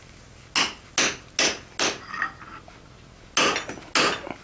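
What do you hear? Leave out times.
Hand hammer striking a round hot punch driven into a glowing 4140 steel bar on the anvil, punching the eye of a hammerhead through.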